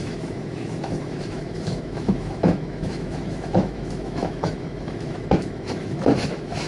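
A hand kneading and pressing stiff dough in an enamel bowl: soft rustling and patting, broken by four sharp knocks against the bowl, spaced about a second apart.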